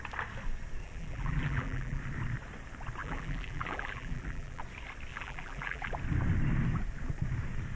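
Shallow creek water splashing and sloshing around someone wading, in many short irregular splashes, over a low rumble that swells twice.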